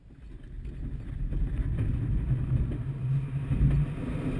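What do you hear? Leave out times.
Airflow noise in a Twin Astir glider's cockpit during a cable launch.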